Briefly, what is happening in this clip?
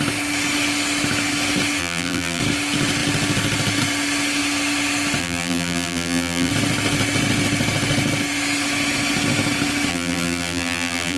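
A few light knocks.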